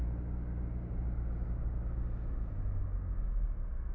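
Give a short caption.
Subaru car's flat-four engine running at low revs, heard from inside the cabin.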